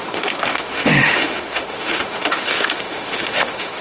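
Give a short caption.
Dry twigs and brush rustling and snapping, with snow crunching underfoot, as a snared red fox is worked free of the branches it is tangled in: scattered light crackles and clicks.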